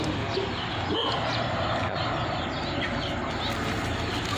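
A dog yipping and whining, with a short yelp about a second in, over a steady low hum.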